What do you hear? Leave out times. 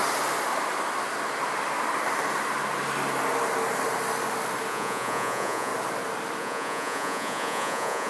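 Steady road traffic noise from vehicles crossing the bridge.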